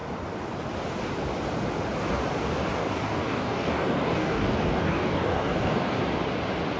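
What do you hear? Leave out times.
Ocean surf breaking and washing onto a beach.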